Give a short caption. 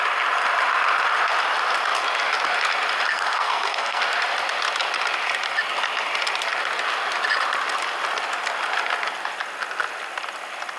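Model train running along the layout's track, heard from a camera riding on it.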